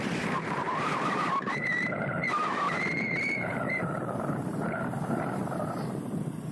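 Riding noise on a moving motorcycle: wind rushing over the microphone with the engine running. A wavering whine rises in pitch through the first half and fades after about four seconds.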